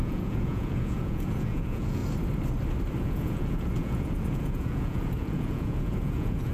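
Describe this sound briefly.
Airliner's jet engines at takeoff power as the plane accelerates down the runway, heard inside the cabin as a steady, loud, low rumble.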